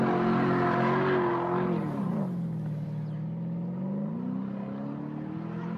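Porsche Cayenne engine revving high while its wheels spin in loose sand. The revs fall away about two seconds in, then climb again and hold steady.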